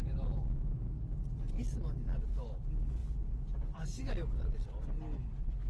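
Steady low drone of engine and road noise inside the cabin of a moving Nissan Fairlady Z NISMO with its twin-turbo V6, with voices talking over it at times.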